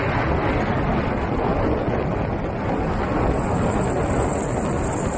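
Vehicle driving on a wet gravel road, heard from inside the cabin: a steady rumble of tyres, engine and wind, with a faint high-pitched whine coming in about halfway through.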